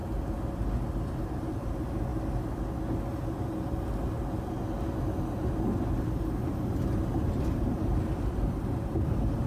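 Steady low rumble of a vehicle's running engine heard inside the cab, with a faint steady hum above it and a short louder bump near the end.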